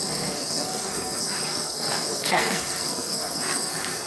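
A faint, steady, high-pitched chirring drone, with one short soft vocal sound about two and a half seconds in.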